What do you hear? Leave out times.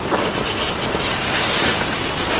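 Pages of an old paper instruction booklet being handled and turned by hand: soft paper rustling.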